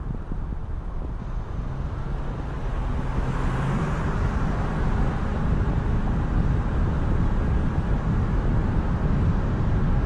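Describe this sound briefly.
A car driving, heard from a camera mounted outside on the edge of its hood: steady road and wind noise with the engine underneath, softened by the camera's wind reduction.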